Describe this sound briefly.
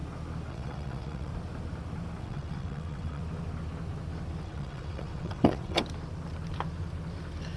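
2002 Chevy Silverado Z71's 5.3 V8 idling steadily with a low hum.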